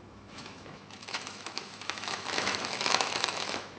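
A paper pattern sheet peeled away from adhesive masking film on a glass pane, making a dense run of small crackles that grows louder and stops just before the end.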